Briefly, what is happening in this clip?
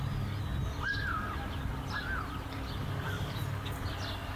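Many short bird chirps and calls over a steady low machine hum.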